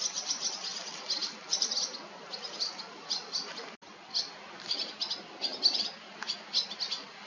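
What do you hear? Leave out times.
Barn swallows twittering, faintly.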